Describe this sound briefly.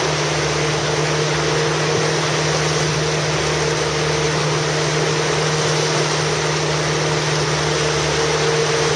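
Small motorboat's engine running steadily.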